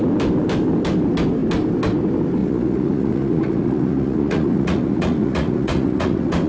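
Hand hammer striking a red-hot bar clamped in a vise, scrolling its end: quick blows about four a second, a pause of about two seconds with a single blow partway through, then the hammering resumes. A steady low whir runs underneath.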